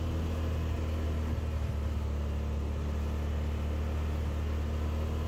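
Polaris RZR side-by-side's engine running at a steady speed while cruising, a constant low hum that holds the same pitch throughout.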